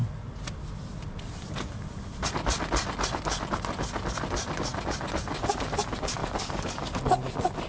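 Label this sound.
camping bedding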